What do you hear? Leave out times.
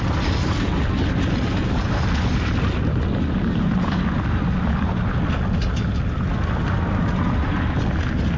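Heavy, steady wind rumble on the microphone as it moves along with a ridden e-bike, with a faint wavering whine beneath it.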